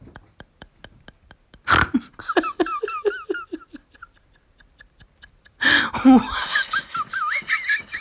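A person laughing in two spells of giggling, the first starting suddenly about one and a half seconds in and the second about five and a half seconds in. Before the laughter there is a faint, even ticking about four times a second.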